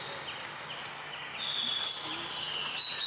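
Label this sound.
songbird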